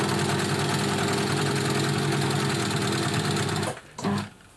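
Elna Lotus TSP sewing machine running steadily, stitching a zigzag through about eight layers of fabric. It stops just before four seconds in, then gives one brief short run.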